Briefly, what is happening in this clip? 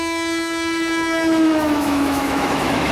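WAP-4 electric locomotive's horn sounding as it approaches.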